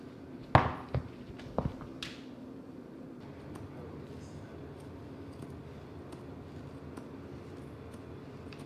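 A few loud sharp knocks about a second and one and a half seconds in, then faint scattered snips of scissors cutting lace fabric along a paper pattern, over a steady low hum.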